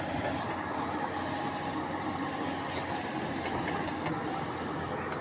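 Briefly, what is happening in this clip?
Crawler bulldozer's diesel engine running steadily, with its steel tracks clattering and squealing.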